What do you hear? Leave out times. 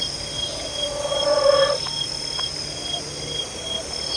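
Night insect chorus: a cricket's steady pulsing trill.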